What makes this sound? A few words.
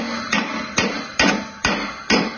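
hammer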